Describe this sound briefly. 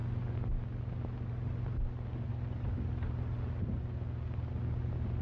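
Steady low electrical hum and hiss of an old optical film soundtrack, with scattered crackles and clicks.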